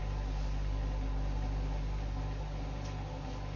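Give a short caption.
Steady low machine hum with a faint hiss, unchanging throughout.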